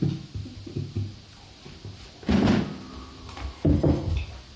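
A man drinking from a glass close to a phone microphone: two short, loud gulping sounds, about two and three and a half seconds in, with smaller sounds between.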